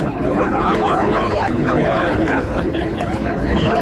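Crowd chatter: many people talking and calling out at once close around, their voices overlapping throughout.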